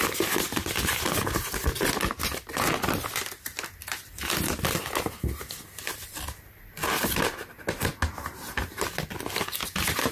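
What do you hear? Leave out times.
Paper instruction sheets being handled and unfolded, rustling and crinkling irregularly.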